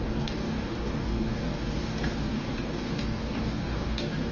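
A person chewing food with scattered small wet mouth clicks, over a steady low hum.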